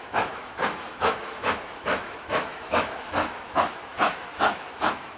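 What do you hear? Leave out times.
Steam locomotive hauling a passenger train.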